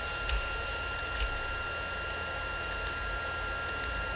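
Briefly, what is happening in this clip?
Computer mouse and keyboard clicks, a dozen or so short, sharp clicks scattered irregularly over a steady faint high whine.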